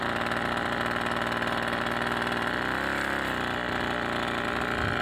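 Small engine of a backpack motorized sprayer running steadily at working speed while it sprays, with a steady hiss over the engine note.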